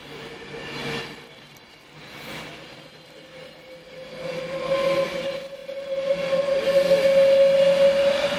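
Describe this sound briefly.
A Class 390 Pendolino electric train rolling past slowly.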